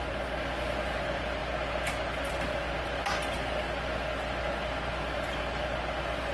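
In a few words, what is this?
garden seeder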